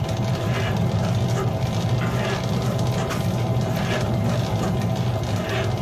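Commercial spiral dough mixer running on its first, slow speed, its motor humming steadily while the hook turns through flour, eggs and liquid, with a faint regular swish a little more than once a second as the dough starts to come together.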